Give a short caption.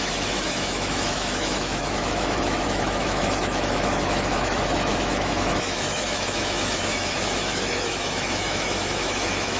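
Popcorn bottle packaging machine running: a steady, dense mechanical noise with a low hum beneath it, from the motors and conveyors of the bottle-feeding turntable and filling line.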